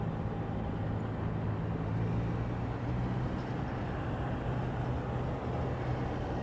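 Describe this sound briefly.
Boeing 737-300's CFM56-3 turbofan engines on landing approach: a steady jet noise with a high whine.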